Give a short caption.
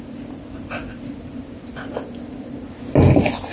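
Hands handling a glass baking dish and a bowl of tomato sauce.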